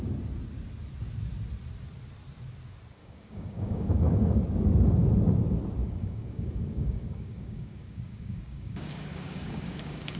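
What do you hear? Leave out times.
Thunder rolling over steady rain.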